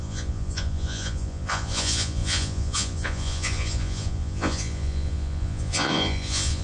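Scattered light clicks and clinks of small objects being handled, with one louder clunk that rings briefly about five and a half seconds in, over a steady low hum.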